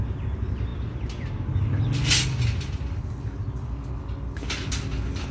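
Steel binding wire and rebar being handled as a pile cage is tied, giving scattered metallic clicks and knocks, with one sharper clank about one and a half seconds in, over a low steady hum.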